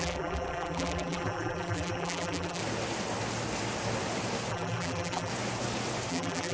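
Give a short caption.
Steady rush of running water, an even hiss with no pauses.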